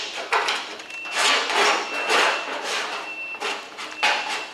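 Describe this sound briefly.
Hand scraper blade scraping chemically softened paint and primer off a metal car panel in repeated strokes.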